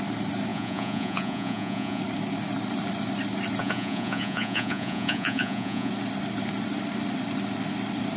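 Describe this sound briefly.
Vegetable pakoras deep-frying in hot oil in a wok: a faint, steady sizzle.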